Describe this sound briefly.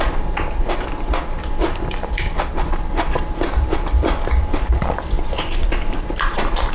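Close-miked biting and chewing of raw sliced tomatoes sprinkled with stevia, with many small sharp clicks throughout.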